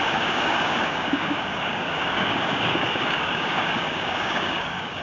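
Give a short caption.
Sea waves washing against a rocky shoreline.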